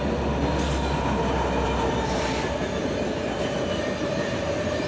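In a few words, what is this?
freight train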